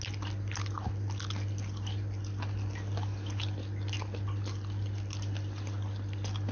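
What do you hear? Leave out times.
Close-up chewing and biting of crunchy fried food.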